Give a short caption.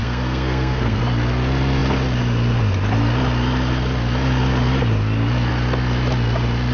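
Quad bike (ATV) engine running steadily under way, working up a gentle climb.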